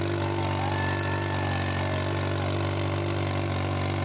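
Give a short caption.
Chopper motorcycle engine held at steady high revs during a stationary burnout, spinning the rear tyre. The pitch barely changes.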